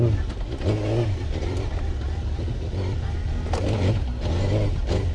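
Suzuki GSX-R1000's inline-four engine revving up and dropping back several times as the bike is ridden hard off-road. The sound cuts off suddenly near the end.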